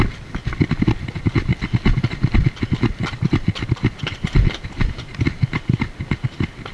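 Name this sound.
horse hooves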